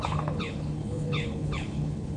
Durante Park, Longboat Key, Florida, USA - Durante Woodpecker
Boat followed by sound of woodpecker in Durante Park.